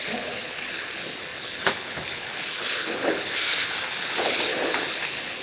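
Abalone liver and trimmings sizzling in hot oil in a pan with vegetables and anchovy, being stirred. There is a single sharp knock about one and a half seconds in.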